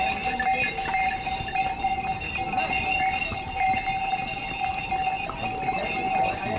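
Bells on a pony's harness ringing continuously in a jingling, pulsing rhythm as it walks.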